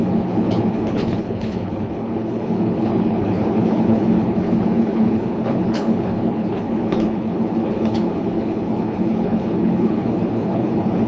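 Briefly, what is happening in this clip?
Tram running along its line: a steady rumble with a constant low hum and scattered sharp clicks.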